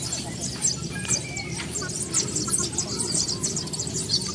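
Small birds chirping in the trees: many quick, high chirps overlapping, with a couple of short whistled notes about a second in.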